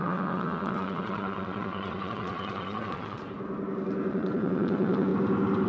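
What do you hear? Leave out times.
Model Class 23 'Baby Deltic' locomotive's DCC sound decoder playing a single Napier Deltic diesel engine through its small EM2 speaker, running steadily as the loco moves with its train.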